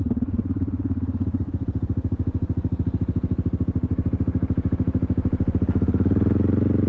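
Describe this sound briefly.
Yamaha XMAX 300 scooter's single-cylinder engine running through a GP Racing aftermarket exhaust, heard from the rider's seat. Its revs rise and fall several times as it rides.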